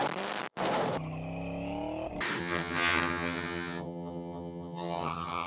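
V8 car engine revving and accelerating in several short clips cut together, with a sudden break about two-thirds of a second in. The engine note climbs in pitch as it revs up, then holds steadier near the end.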